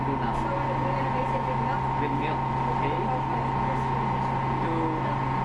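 Steady mechanical drone of commercial kitchen ventilation: a constant low hum with a steady higher tone over it, and faint voices underneath.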